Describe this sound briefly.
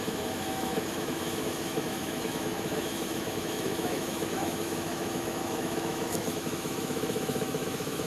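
Interior of a streetcar running.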